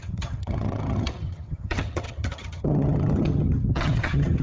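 Skateboard sounds: a few sharp board clacks, then wheels rolling loudly on concrete from about two and a half seconds in. This is followed by a hard pop and loud impacts as the board comes down the stair set, and the board clatters near the end.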